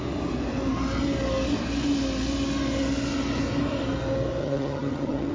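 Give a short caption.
JCB tracked excavator working: the diesel engine and hydraulics run under load with a steady hum and whine as the bucket digs soil and the boom swings.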